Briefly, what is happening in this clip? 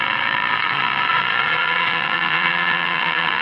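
Snowmobile engine running as the sled travels along a trail.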